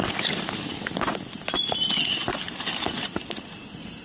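Footsteps on dry forest-floor leaf litter and twigs: a handful of irregular sharp crackles and snaps.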